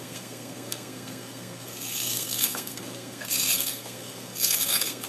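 Scissors cutting through a thick lock of long hair: three rasping cuts roughly a second apart, the first about one and a half seconds in and the longest.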